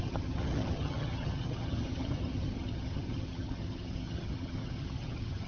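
Wind rumbling and buffeting on the microphone, an uneven low rumble that swells and falls.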